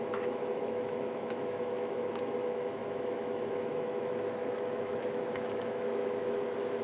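A steady electrical hum with an even hiss behind it, and a few faint small clicks.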